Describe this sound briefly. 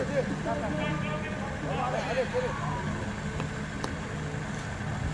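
Open-field ambience.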